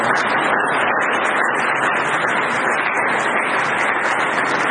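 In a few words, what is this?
audience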